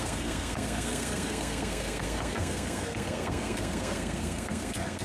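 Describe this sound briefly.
Roadside street ambience: a steady traffic rumble and indistinct background voices, with scattered soft slaps and squelches from wet gram-flour dough being kneaded by hand in a plastic bowl.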